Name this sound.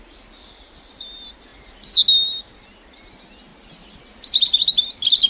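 songbird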